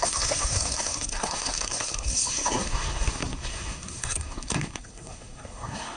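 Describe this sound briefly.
Small fishing boat on open water: water lapping against the hull over an uneven low rumble.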